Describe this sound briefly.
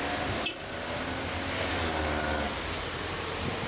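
Steady hissing rush of noise, with a few low thuds and two brief sharp clicks.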